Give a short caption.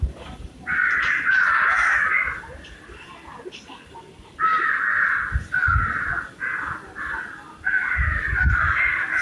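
Crows cawing.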